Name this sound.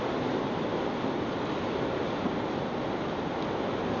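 stream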